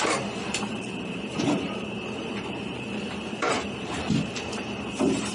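Scattered knocks and clicks of metal tongs against a barbecue pit's grates and cabinet. The loudest is a short clatter right at the start, with a sharp click a little before three and a half seconds in and a dull thump just after. A faint steady high hum runs underneath.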